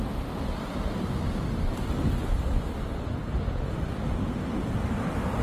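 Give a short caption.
Ocean surf washing onto the beach, with wind rumbling on the microphone.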